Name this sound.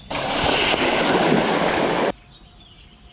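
birds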